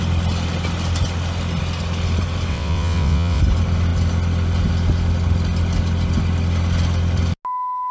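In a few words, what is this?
drone and beep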